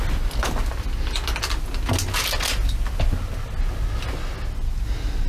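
Irregular clicks, crunches and scrapes of someone scrambling on foot over stone and grit in a low, narrow tunnel, the busiest cluster a little over one and a half seconds in, over a steady low rumble.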